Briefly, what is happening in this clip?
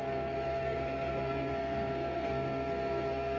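Small electric motor of a household appliance running steadily with a constant whine and a fast buzzing rattle underneath.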